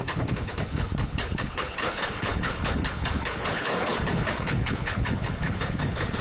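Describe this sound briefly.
Bucket drumming: sticks beating a fast, dense, driving rhythm on upturned plastic buckets, plastic jerrycans and metal pans.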